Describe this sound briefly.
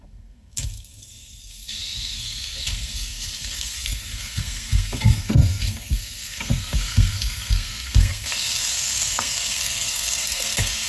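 Chopped kimchi sizzling as it stir-fries in oil in a frying pan, with a spatula stirring and now and then knocking against the pan.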